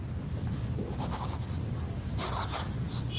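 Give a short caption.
Pencil sketching on paper: faint groups of short scratchy strokes.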